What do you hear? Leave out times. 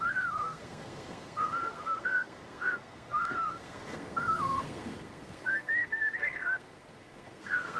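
A person whistling a slow, wandering tune in short phrases over a steady hiss of surf.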